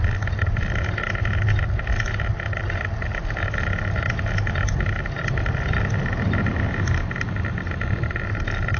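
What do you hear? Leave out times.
Steady wind rush and road rumble on a bike-mounted GoPro while riding, with many small rattling ticks throughout.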